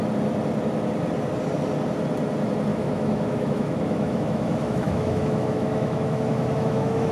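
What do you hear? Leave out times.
Iveco Crossway LE bus heard from inside the cabin, its Iveco Cursor 9 six-cylinder diesel running with a steady whine that drifts gently up and down in pitch.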